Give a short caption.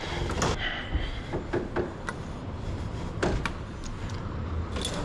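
Climbing and handling noises.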